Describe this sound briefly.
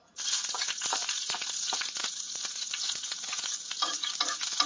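Sliced red onions and green chilies sizzling in hot oil in a metal frying pan, with a metal spoon clicking and scraping against the pan as they are stirred.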